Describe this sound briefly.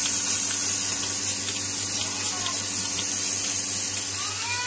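Electric milking machine's dry vane vacuum pump running steadily.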